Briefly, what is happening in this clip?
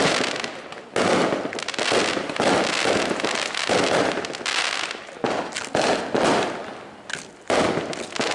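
Aerial fireworks going off in rapid succession.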